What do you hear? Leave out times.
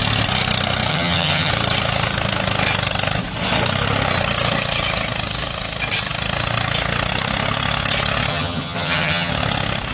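Mini tractor engine running steadily under load, dipping briefly a few times.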